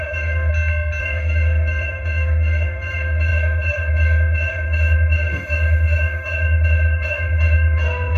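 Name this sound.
crossing bell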